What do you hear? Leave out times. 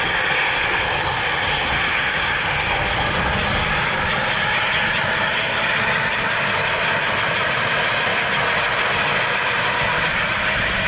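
Airbus Super Puma helicopter's twin turboshaft engines starting up, a loud steady turbine noise with a high whine that slowly rises in pitch as the main rotor begins to turn.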